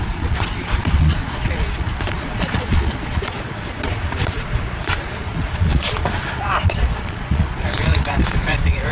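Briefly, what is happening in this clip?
Padded sparring swords striking each other and a round shield: irregular sharp knocks and clacks scattered through the bout, some singly, some in quick pairs.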